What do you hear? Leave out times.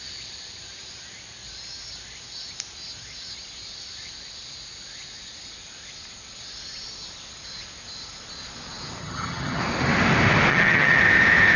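Tokaido Shinkansen train passing at speed on a viaduct.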